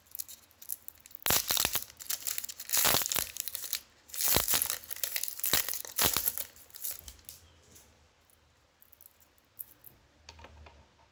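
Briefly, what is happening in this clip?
A Panini Brilliance basketball card pack being torn open.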